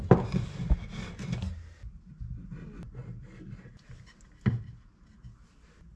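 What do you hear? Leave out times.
Cordless drill driving screws into the corners of a small wooden door frame, running in several short bursts with a high whine.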